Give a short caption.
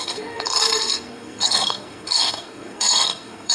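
Steel knife blade scraping ghee-lamp soot off a metal plate in short repeated strokes.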